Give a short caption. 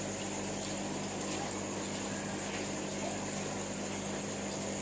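Aquarium aeration bubbling steadily, with a constant low pump hum and a few faint ticks.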